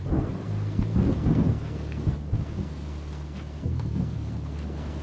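Heavy artificial rain from a pump-fed rain bar pouring onto a muddy puddle, with louder splashing from boots stomping in the water in the first two seconds. A low steady drone runs underneath.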